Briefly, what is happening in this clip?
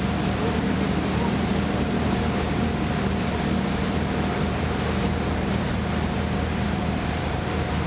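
A boat's engine running steadily at cruising speed, a deep hum with a faint steady whine above it, under a constant rushing noise.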